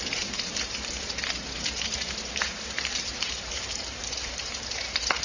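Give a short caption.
Steady rain, with a dense patter of crackling drops and ticks.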